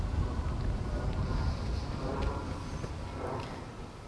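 Outdoor background noise: a low rumble on the microphone with a faint haze above it, slowly fading toward the end.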